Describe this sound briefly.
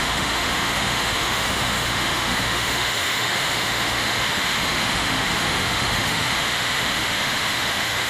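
A biplane's radial engine and propeller running steadily in cruise flight, mixed with the rush of air past the open cockpit.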